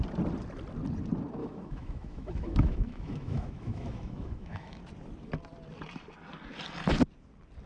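A loaded canoe being pushed off a gravel shore and boarded, then paddled away: irregular knocks and bumps against the hull, with wind on the microphone. The sound drops away suddenly about seven seconds in.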